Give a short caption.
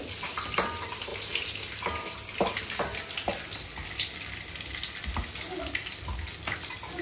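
Food frying in hot oil in a pan, a steady sizzle, with scattered clinks and knocks of a utensil against the pan.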